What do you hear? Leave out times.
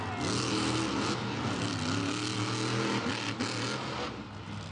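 Bounty Hunter monster truck's engine revving hard and repeatedly, its pitch rising and falling as the throttle is blipped and held.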